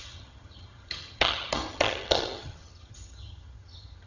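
About six sharp knocks or taps in quick succession, starting about a second in and ending a little past halfway, each with a short ring of the room after it.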